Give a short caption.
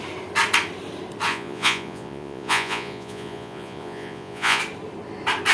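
Scattered faint clicks and knocks of a plastic toy gun being handled and worked, over a faint steady hum.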